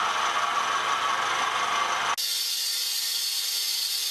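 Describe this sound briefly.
Vertical milling machine running.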